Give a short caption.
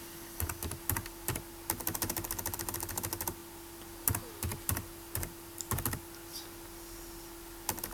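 Computer keyboard typing in irregular bursts of keystrokes with pauses between them, over a faint steady hum.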